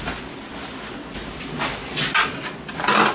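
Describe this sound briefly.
Scattered light knocks and clicks of tableware handling: a paper-lidded instant-noodle cup being closed and plastic chopsticks set down across its lid.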